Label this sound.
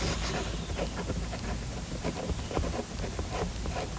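stylus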